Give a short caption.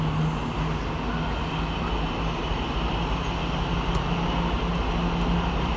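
Class 66 diesel-electric locomotive's two-stroke V12 engine running with a steady low drone as it approaches hauling a container freight train.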